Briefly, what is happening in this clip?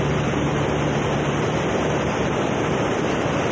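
Rushing river water running fast over rocks and rapids: a steady, even rush of whitewater.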